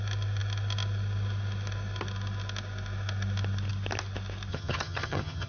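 Camera handling noise: a single click about two seconds in, then a cluster of sharp clicks and knocks as the zoom lens is turned out to a wider shot, over a steady low hum.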